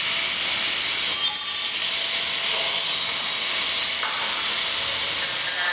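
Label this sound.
power tool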